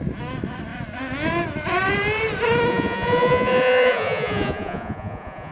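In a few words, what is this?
RC nitro engine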